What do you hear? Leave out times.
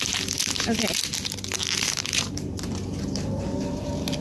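Foil wrapper of a Pokémon booster pack being torn open by hand.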